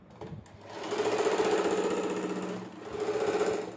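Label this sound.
sewing machine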